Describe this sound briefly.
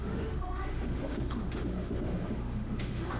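Indistinct chatter of adults and children in a busy room over a steady low hum.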